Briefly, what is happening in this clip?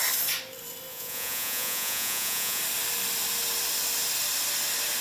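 Laser cutting machine cutting knife-blade profiles out of steel sheet.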